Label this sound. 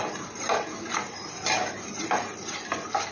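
spoon stirring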